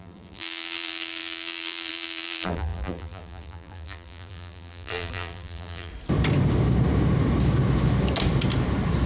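A small power tool running: a steady whirring hum with a high hiss for about two seconds, then, after a quieter gap with a click, a louder, rougher, uneven noise from about six seconds in.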